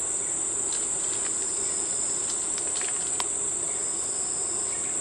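Steady, high-pitched drone of rainforest insects, with a few faint ticks and rustles in dry leaf litter.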